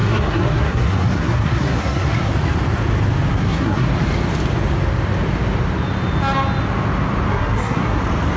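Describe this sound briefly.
Busy street traffic, mostly motorbikes and cars passing steadily.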